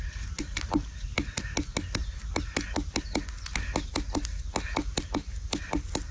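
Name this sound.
wooden baton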